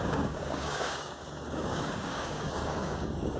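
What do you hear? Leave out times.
Wind rushing over the microphone, with a steady low rumble underneath.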